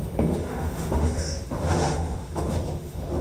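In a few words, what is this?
footsteps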